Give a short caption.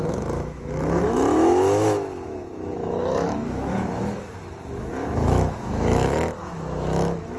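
Mercedes-AMG sedans' V8 engines revving hard in repeated surges while doing donuts on a wet road, the pitch climbing and dropping again and again.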